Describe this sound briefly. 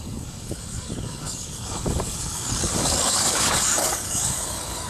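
Brushless electric RC truck driving through loose sand.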